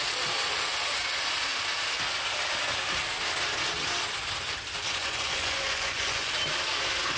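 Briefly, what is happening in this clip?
Heavy loaded coal wagons rolling slowly over points and rail joints, with steel wheels clicking and knocking in an irregular patter over a steady rumble and rattle of the wagons.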